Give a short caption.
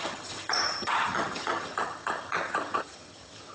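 Table tennis rally.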